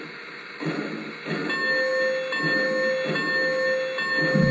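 Lionel Polar Express toy steam locomotive's sound system playing rhythmic steam chuffing, with a steady whistle tone joining about two seconds in. Near the end a loud low rumble sets in as the train's wheels run over the track close by.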